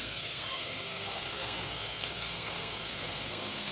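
Sliced onions frying in oil in an aluminium pot: a steady sizzling hiss with a few faint crackles.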